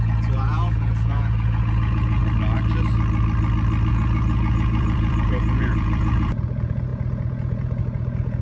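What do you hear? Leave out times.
A 2005 Chevy Silverado's 5.3 L V8 idling steadily through its exhaust.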